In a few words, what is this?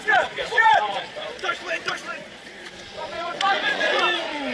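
football crowd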